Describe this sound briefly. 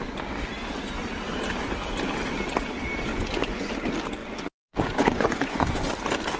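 Mondraker Crafty electric mountain bike riding down a dry, rocky trail: tyres crunching over gravel and loose stones, the bike rattling and knocking over the bumps, and wind rumbling on the microphone.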